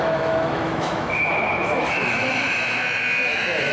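Ice rink scoreboard buzzer sounding one long steady high tone, starting about a second in and running on, marking the end of the period. Voices in the rink carry on around it.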